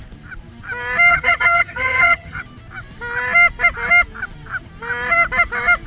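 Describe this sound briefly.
Canada goose calls: three quick bursts of honks and clucks, each honk breaking sharply from a low note to a high one, loud and close.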